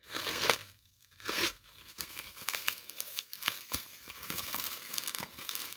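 Bubble wrap and plastic film being torn and pulled off a cardboard mailer by hand, crinkling and crackling: two short tears in the first two seconds, then steady crinkling.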